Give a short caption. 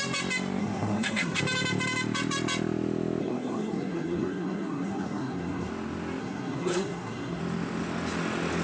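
Diesel engines of heavy lorries and a TNSTC bus running under load as they crawl round a tight hairpin bend.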